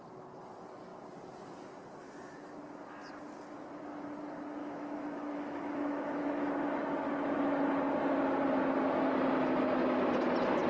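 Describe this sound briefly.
A Tohoku Shinkansen high-speed train passing at speed over a viaduct some distance off.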